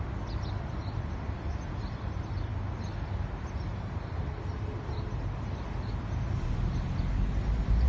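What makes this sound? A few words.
car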